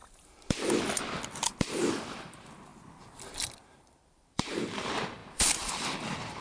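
Several shotgun shots at ducks in two clusters about four seconds apart, each followed by a trailing echo. The loudest shot comes near the end.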